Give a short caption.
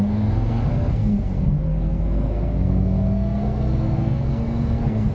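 Tuned turbocharged Volvo 940 accelerating hard, heard from inside the cabin.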